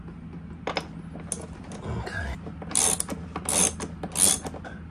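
Ratchet wrench clicking as it tightens a nut on a battery terminal to fasten a cable lug: a couple of faint clicks, then three short, louder runs of ratcheting about three, four and four-and-a-half seconds in.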